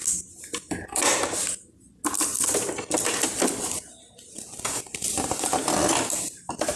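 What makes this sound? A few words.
sewing machine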